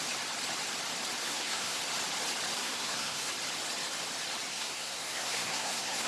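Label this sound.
rain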